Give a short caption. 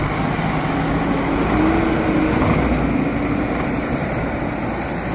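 Backhoe loader's diesel engine running under load, its pitch rising and falling as the front bucket pushes and levels soil.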